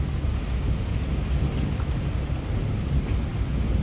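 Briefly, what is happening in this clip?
Heavy rain falling steadily in a thunderstorm, over a continuous low rumble of thunder.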